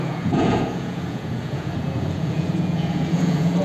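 A single sharp knock of a marker against a whiteboard about half a second in, during writing, then a steady low hum that grows a little louder toward the end.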